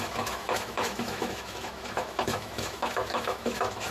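Thick moong dal batter being beaten and turned by hand in a steel bowl: irregular wet slaps of the hand in the batter, several a second.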